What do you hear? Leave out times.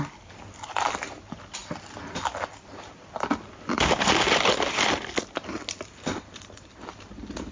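Pretzel sticks being bitten, crunched and chewed in a hurry, mouthful after mouthful, as an irregular run of dry crunches.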